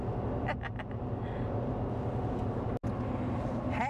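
Steady low road and engine drone inside a pickup truck's cab at highway speed, with a short laugh about a second in. The sound cuts out for an instant about three seconds in, then the drone carries on.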